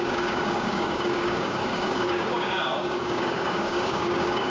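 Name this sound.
rolling machine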